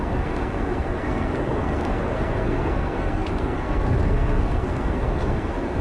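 Gusty wind, a low rumble that rises and falls and swells about four seconds in.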